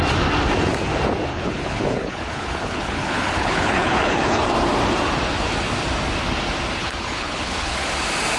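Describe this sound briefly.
McDonnell Douglas MD-11 freighter's three jet engines at takeoff power.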